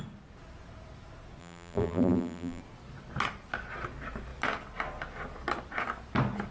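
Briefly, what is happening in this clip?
Small wire brush scrubbing metal in a shallow metal pan of cleaning liquid: irregular scratchy strokes and sharp knocks against the pan.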